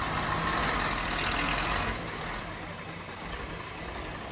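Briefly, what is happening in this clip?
Loaded logging truck's diesel engine running as the truck drives slowly over a dirt track, heard as a steady noisy rush.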